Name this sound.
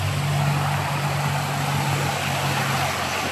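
vehicle engine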